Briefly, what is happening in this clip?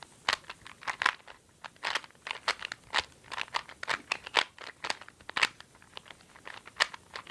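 Plastic Megaminx being twisted by hand: a quick, irregular run of clicks and clacks as its faces are turned through an edge-placing algorithm.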